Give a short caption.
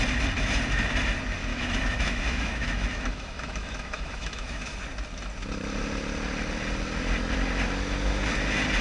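BMW adventure motorcycle being ridden on a gravel road, its engine running under heavy wind rumble on the helmet camera's microphone.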